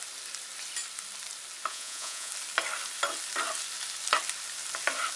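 Chopped onions sizzling in hot oil in a frying pan, with a spatula scraping and stirring them in irregular strokes from about one and a half seconds in.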